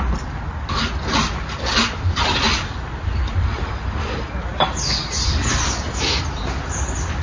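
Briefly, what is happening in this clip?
Bricklaying: a trowel scraping and spreading cement mortar along a brick wall in irregular strokes, with a few sharp clicks as bricks are set down.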